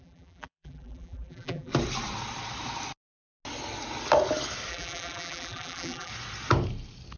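Bathroom sink faucet running into a cup: a steady loud hiss of water that starts about one and a half seconds in, breaks off for half a second at a cut, then runs on until near the end, with a couple of short knocks from the cup.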